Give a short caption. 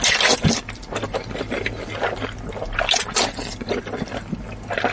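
Close-up eating sounds: wet chewing and many small lip smacks and clicks, broken by several loud slurps of wide flat noodles.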